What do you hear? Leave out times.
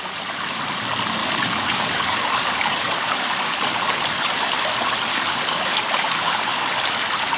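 A small woodland stream babbling over rocks.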